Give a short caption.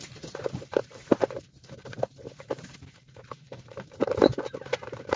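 Rubber-gloved hands crushing and grating crumbly slabs of dried cleaning-powder paste on a metal grater, making dense, irregular crunching and crackling in bursts, with crumbs pattering onto metal.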